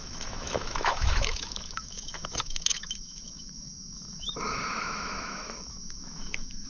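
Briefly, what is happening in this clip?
Insects chirring steadily in a high, even pitch, over irregular clicks, knocks and rustles of handling close to the microphone.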